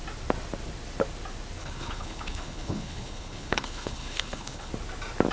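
About ten small, sharp clicks and ticks at uneven intervals from a budgie's beak as it nibbles and preens, the loudest near the end.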